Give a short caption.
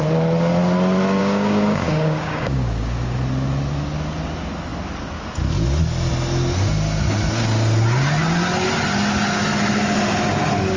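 Car engines revving and accelerating, the engine note climbing and dropping again and again as cars pull away and pass. The sound changes abruptly several times, as if short clips of different cars are joined together.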